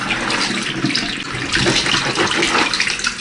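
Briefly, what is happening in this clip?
Bathroom sink tap running, its water splashing over rubber gloves being rinsed by hand and into the basin.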